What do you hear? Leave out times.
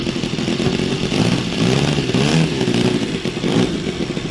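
RC model airplane engine and propeller running.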